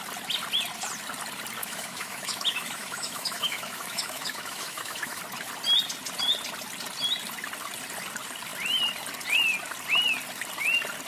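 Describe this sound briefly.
Steady trickling of running water with a canary chirping over it in short runs of repeated, downward-sliding notes.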